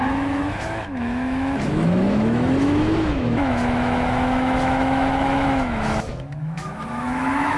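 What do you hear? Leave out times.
BMW 2 Series Coupé engine and exhaust revving hard as the car is driven.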